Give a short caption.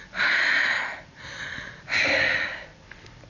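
A person panting heavily close to the microphone.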